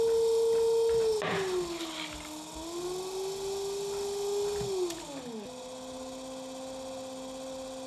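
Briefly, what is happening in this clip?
Electric pottery wheel motor whining.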